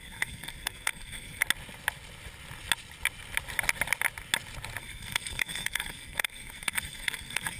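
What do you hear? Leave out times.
Mountain bike rattling over a rough, muddy trail: an irregular, rapid run of sharp knocks and clatters from the bike, over a low rumble of the tyres on the ground.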